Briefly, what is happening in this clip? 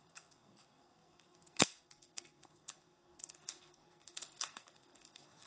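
Hand-handling noises from unboxing.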